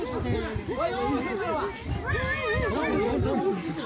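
Many people's voices overlapping: a crowd chattering.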